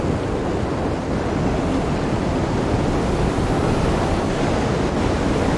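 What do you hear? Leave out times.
Storm ambience: a steady wash of wind and rain, swelling and easing a few times.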